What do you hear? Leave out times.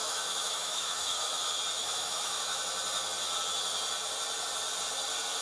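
Makita SP6000 plunge saw running steadily while it rips along a 3 m guide rail through a birch board, with the vacuum dust extractor, which switches on with the saw, running under it.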